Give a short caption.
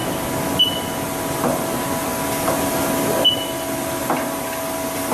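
Four-station automatic turret toolpost of a Haas TL-2 CNC lathe being indexed.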